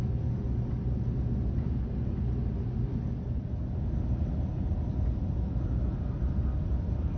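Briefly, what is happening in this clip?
Steady low rumble of a KTX-Cheongryong high-speed train running, as heard inside the passenger cabin.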